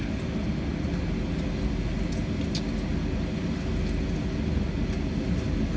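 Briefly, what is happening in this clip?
Steady rumble of an Airbus A321 airliner's engines and airflow heard from inside the passenger cabin.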